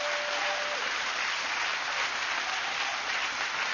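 Crowd applauding steadily, with one voice holding a long cheer for about the first second.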